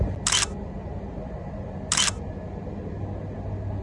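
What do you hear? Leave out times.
Camera shutter clicks.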